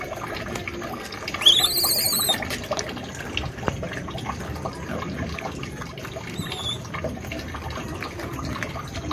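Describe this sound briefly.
Steady background noise like running or trickling water, with a bird's short high chirps a few times.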